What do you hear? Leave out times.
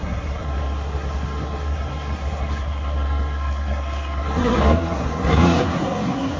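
Big-rig semi tractors' diesel engines running and accelerating hard as the trucks pull away one after another, with blasts of truck horns.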